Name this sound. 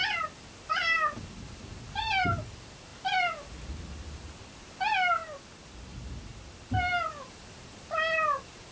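cat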